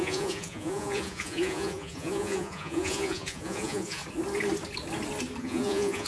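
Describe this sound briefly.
Brastemp BWK14 14 kg top-load washing machine agitating a load of jeans in water.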